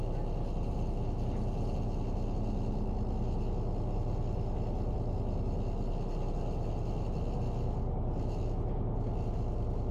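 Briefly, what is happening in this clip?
Sportfishing boat's engine running steadily, a low, even rumble.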